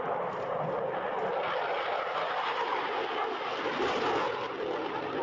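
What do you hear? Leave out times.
Jet engine noise from a Saab JAS 39 Gripen's single Volvo RM12 turbofan as the fighter flies its display: a steady rushing roar.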